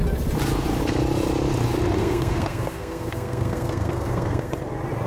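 Beta Alp dual-sport motorcycle engine running at low trail speed, heard from on the bike, with a short dip in level about two and a half seconds in.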